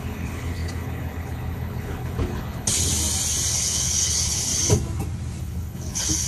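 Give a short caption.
KiHa 283 series diesel railcar standing with a steady low engine rumble.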